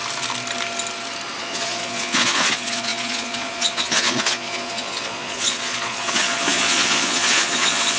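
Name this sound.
vacuum cleaner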